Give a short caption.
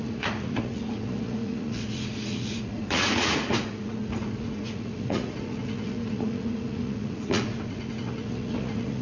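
Wooden rolling pin knocking and rolling on a plastic cutting board as pasta dough is rolled out into a sheet.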